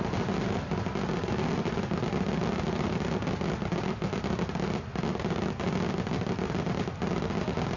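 Large aerial firework shells bursting in a rapid, dense barrage, the booms coming so close together that they run into one loud continuous rumble.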